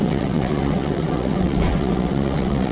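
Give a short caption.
Steady low rumbling background noise, with a few faint soft ticks.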